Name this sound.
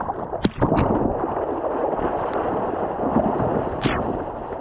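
water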